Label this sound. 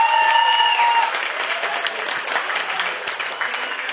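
applause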